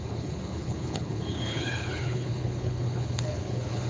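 A faint, short high-pitched call that rises and then falls, about one and a half seconds in, with a sharp click shortly before it and another near the end, over a low steady hum.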